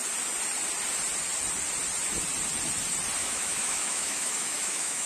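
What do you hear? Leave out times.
Heavy rain pouring onto a waterlogged lawn and standing puddle water: a steady, dense hiss of splashing drops.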